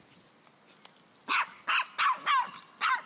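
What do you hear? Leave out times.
Dog barking: a quick run of about seven high-pitched barks.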